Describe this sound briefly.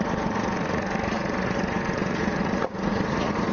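An engine runs steadily at a constant speed, a loud, even hum with a few faint knocks or clunks along the way.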